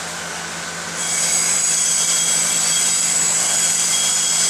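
Steady machine whir with a high-pitched whine over a low hum, quieter for about the first second and then louder.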